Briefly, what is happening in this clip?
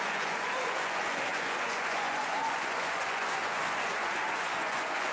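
Audience applauding steadily.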